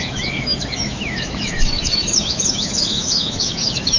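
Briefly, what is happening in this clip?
Small birds chirping and singing, many quick high calls coming in bouts, over a faint steady high-pitched whine.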